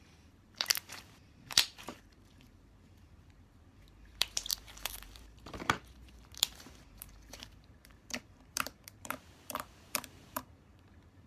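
Thick glossy slime being stretched, folded and pressed by hand, giving sharp pops and crackles in scattered clusters with quiet gaps between. The pops stop about a second before the end.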